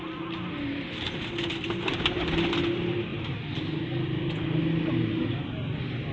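Domestic pigeons cooing in a loft: low, wavering coos that run on with brief breaks. A few sharp flaps and scuffs in the first half.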